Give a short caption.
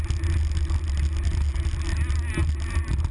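Wind buffeting a handlebar-mounted GoPro's microphone as a mountain bike rolls fast down a dirt trail, a steady low rumble.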